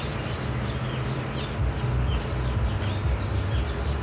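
Small birds chirping: short high chirps every half second or so, over a low background rumble that gets a little stronger about two seconds in.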